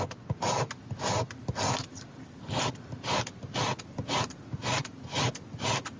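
A small square wooden dowel piece rubbed in short, faint swipes across sandpaper, about two strokes a second, with a short pause about two seconds in. The swipes are tapering the end of a miniature table-leg piece.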